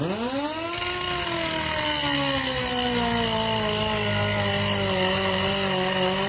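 A 7-inch pneumatic vertical grinder with a grinding wheel is started with a fast rising whine as it spins up to speed. It then grinds a steel plate, its pitch sinking slowly as the wheel bears on the metal, and starts to wind down at the very end.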